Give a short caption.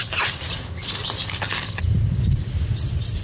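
Plastic stretch wrap crackling in short bursts as it is pulled off the roll and wound around a tree trunk, with birds chirping.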